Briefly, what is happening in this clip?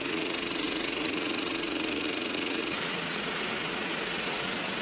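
A 70mm film projector running: a steady mechanical whir and clatter.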